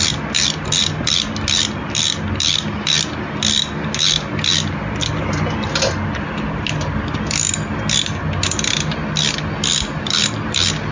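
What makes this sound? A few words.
ratchet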